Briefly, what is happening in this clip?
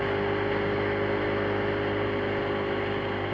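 Small fishing boat's outboard motor running steadily under way, with wind and water rush.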